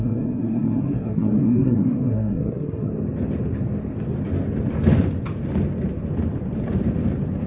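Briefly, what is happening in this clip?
MAZ 103 city bus under way: steady engine hum and road noise.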